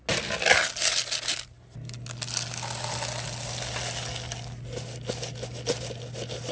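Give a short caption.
Dry rabbit feed pellets poured from a scoop into a galvanized metal feeder, rattling and clattering against the metal in several pours.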